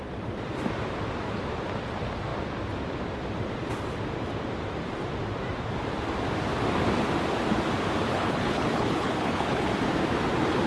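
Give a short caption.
Whitewater of a mountain creek rushing and tumbling over boulders.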